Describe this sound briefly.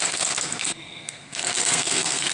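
Plastic bag of dry macaroni crinkling and rustling as the pasta is poured into a pot of water, with many small crackles.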